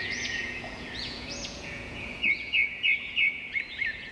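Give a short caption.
A chorus of small songbirds chirping and twittering, many quick calls overlapping.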